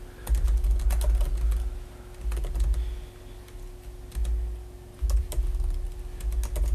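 Typing on a computer keyboard, keys clicking in several short bursts with brief pauses between them.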